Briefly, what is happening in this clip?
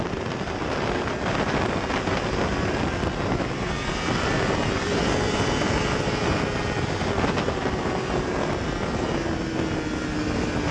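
Sport motorcycle engine heard from on board while riding, its note rising and falling slowly with the throttle, over a steady rush of wind on the microphone.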